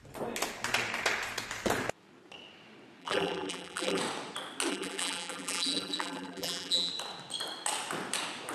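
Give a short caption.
Table tennis rallies: the ball clicking quickly back and forth off the paddles and the table across several exchanges, with sudden changes between rallies. Voices come in at times.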